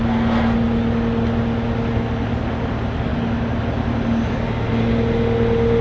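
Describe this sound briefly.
XCMG XC7-SV12 skid steer loader running while its loader arms raise and lower the bucket: a steady engine rumble with a sustained humming tone.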